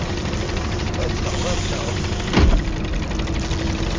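Outboard motor running steadily at trolling speed, with one sharp knock a little past halfway through.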